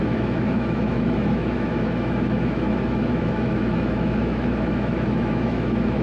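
Steady room background hum and hiss, with no distinct events.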